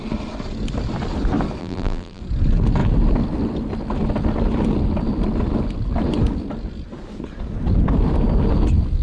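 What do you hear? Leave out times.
Mountain bike ridden down a dirt bikepark trail: a continuous rumble of tyres and the bike rattling over rough ground, with sharp knocks from bumps and landings.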